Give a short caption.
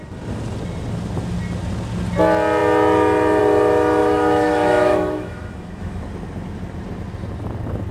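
CSX freight train passing.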